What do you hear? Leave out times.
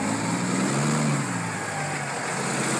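Heavy diesel tipper truck engine accelerating hard, its pitch climbing and dropping several times as it works up through the gears, with a faint rising whistle.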